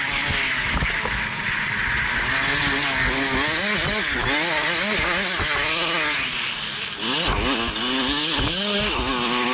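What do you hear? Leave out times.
KTM 65SX's small single-cylinder two-stroke engine revving hard and dropping back over and over as the bike is ridden around a motocross track, its pitch climbing and falling with each run and shift. A steady rush of wind noise on the helmet-mounted microphone runs under it.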